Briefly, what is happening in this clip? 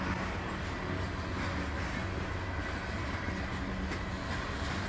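Freight train tank cars rolling past, their steel wheels running on the rails in a steady, loud rumble.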